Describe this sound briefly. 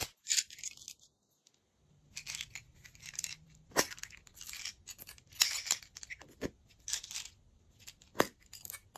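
Hands handling plastic slime supplies over glass trays: tubes of small beads uncapped and tipped out, the beads rattling into the dish, with crinkly rustles.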